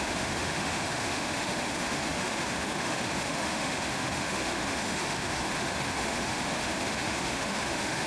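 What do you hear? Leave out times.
A wide, low river waterfall spilling over a curved rock ledge into a deep pool: a steady rush of falling water.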